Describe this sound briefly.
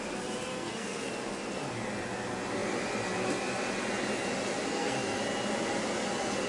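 Miele canister vacuum cleaner running as its floor head is pushed over a mat, a steady rush of air with a high whine.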